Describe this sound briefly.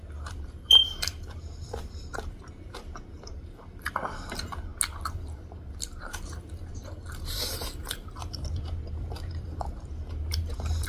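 Close-up chewing of stir-fried pork noodles, with many small wet mouth clicks over a steady low hum.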